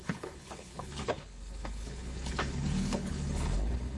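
Jeep YJ engine running at low speed while crawling a trail, growing louder from about two seconds in. Branches scrape and snap against the body and mirror, giving several sharp clicks early on.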